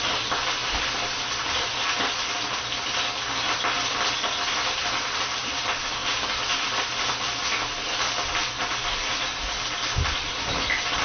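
Chicken thighs sizzling in hot oil in an uncovered sauté pan: a steady frying hiss with fine crackling pops.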